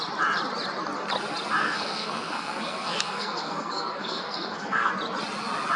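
Ducks on a lake giving three short quacks, about half a second, about two seconds and about five seconds in, with a few small high bird chirps over a steady outdoor hush.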